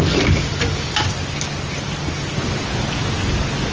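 A few light clicks from small plastic model-railroad switch-stand parts being handled at a workbench, the sharpest about a second in, over a steady low hum.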